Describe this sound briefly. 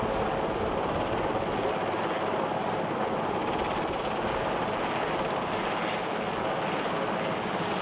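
Marine One, a Sikorsky VH-3D Sea King helicopter, running on the ground with its turbines and rotor turning: a steady, loud noise under a thin high whine.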